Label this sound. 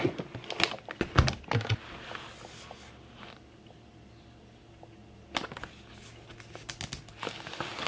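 plastic wrapping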